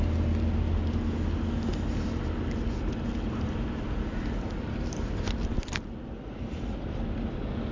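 Wind buffeting a small action-camera microphone on a boat makes a steady low rumble. A couple of sharp clicks come a little past the middle as the jig is handled.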